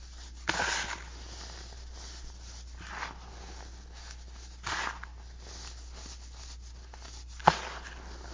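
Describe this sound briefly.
Clumps of dried, dyed baking soda crushed and crumbled between fingers onto loose powder in a plastic tub.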